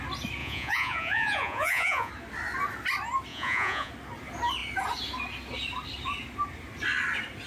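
Puppies whining and yelping in a run of short, high-pitched cries, with a longer wavering whine about half a second in.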